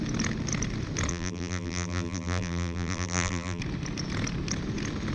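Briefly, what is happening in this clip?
Wind buffeting the microphone of a camera riding on an open two-wheeler in motion, a steady rumbling rush full of crackles, with the vehicle's engine humming steadily underneath.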